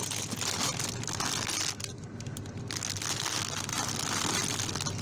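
Plastic packaging crinkling as a pack of tomatoes is handled, in two spells of about two seconds each with a short pause between.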